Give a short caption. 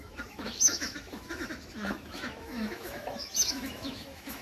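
Hens clucking and small birds chirping in short repeated notes, with scattered brief knocks.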